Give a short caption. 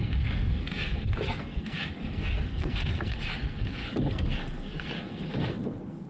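Water lapping against a plastic kayak hull, with wind buffeting the microphone.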